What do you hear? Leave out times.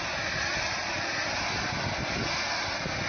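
Oxy-acetylene cutting torch burning with a steady rushing hiss.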